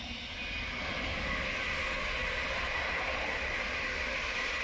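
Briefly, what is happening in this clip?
Container freight train rolling steadily past on the rails.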